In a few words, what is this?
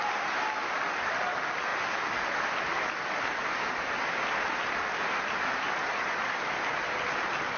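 applause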